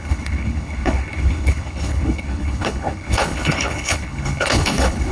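Scissors snipping at stiff clear plastic packaging: faint, scattered sharp clicks, about six, spaced roughly a second apart, as the blades struggle to cut through.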